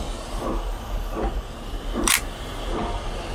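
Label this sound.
camera shutter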